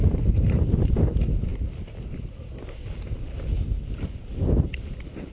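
Wind buffeting the microphone of a body-worn camera skiing fast downhill, with the swish of skis turning through deep powder snow. The rush is loudest in the first two seconds, then eases.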